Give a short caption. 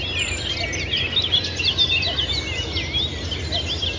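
Dense chorus of many birds chirping and calling together.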